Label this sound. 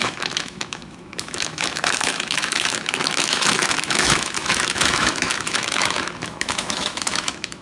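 plastic bag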